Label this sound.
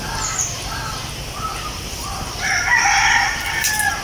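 rooster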